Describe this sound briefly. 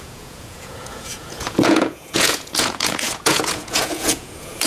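Clear plastic bag crinkling in a string of sharp crackles as it is handled and pulled away from cured polyester resin.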